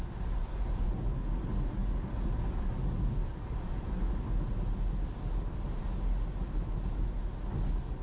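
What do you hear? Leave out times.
Steady low tyre and road rumble heard inside a Tesla's cabin while cruising at about 50 mph on the freeway, with a faint steady tone above it.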